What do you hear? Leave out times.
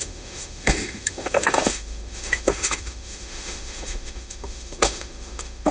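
Heavy cleaver chopping raw chicken on a wooden board.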